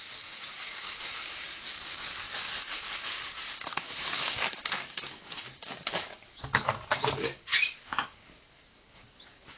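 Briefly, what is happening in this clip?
Cinnamon sugar shaken from a plastic bag onto grated apple.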